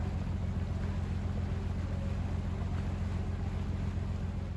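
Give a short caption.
A boat's engine drones steadily as the boat moves.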